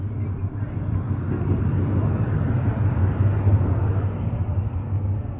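A city tram passing close by: a low rumble that swells to its loudest about two and a half to three and a half seconds in, then fades.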